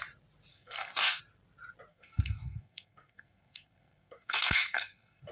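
Sharp metal clacks and clicks as a chrome WE Beretta M9A1 gas blowback airsoft pistol and its magazine are handled over an aluminium hard case: one loud clack about a second in, a short low knock midway, and two more loud clacks near the end.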